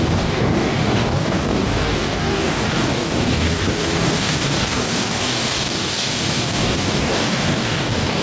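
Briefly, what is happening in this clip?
Typhoon rain falling steadily.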